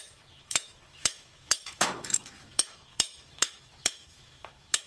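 Knife blade made from a chainsaw part striking fence wire laid on a steel post: about a dozen sharp metallic strikes, roughly two a second, each with a brief ring.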